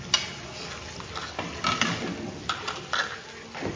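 Wok of blue swimmer crab in pineapple sauce simmering steadily, with several sharp clicks as chopsticks knock against the pan while chillies are pushed in and stirred.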